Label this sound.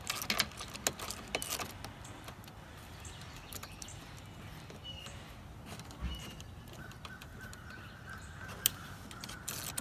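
ratchet wrench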